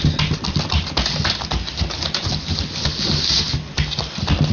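Fingers and palms patting and pressing a round of filled yeast dough in a metal baking pan, pressing it down firmly before it is left to rise. A run of irregular soft pats and taps, several a second.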